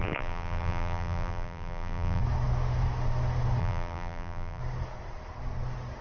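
Twin piston engines and propellers of a Beechcraft G58 Baron running steadily in flight, heard inside the cockpit as a low drone that wavers slightly in level.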